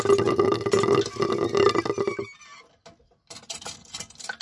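Miniature model hand pump gurgling and sputtering as its handle is worked, drawing air and water through its straw spout. The gurgling stops about halfway through, followed by short, irregular bursts of spattering.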